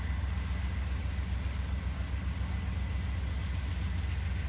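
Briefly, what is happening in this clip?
Freight train rolling slowly past, a steady loud low rumble with a faint steady high-pitched tone above it.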